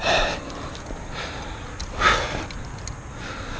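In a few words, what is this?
breathing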